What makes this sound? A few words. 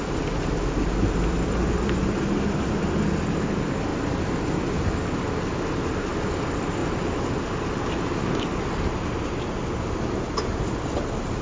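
vehicle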